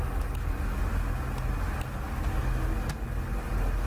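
Steady low background rumble, with a few faint clicks scattered through it.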